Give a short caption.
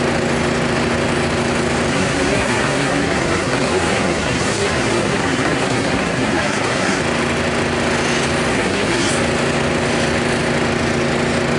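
Engine running steadily at one speed.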